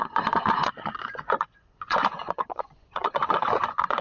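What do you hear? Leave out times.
Leaves, stems and twigs rustling and crackling close to the microphone as someone pushes through thick brush and tall grass.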